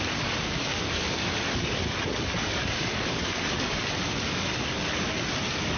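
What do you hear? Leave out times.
Heavy rain pouring steadily onto a flooded street, a dense, even hiss of falling water.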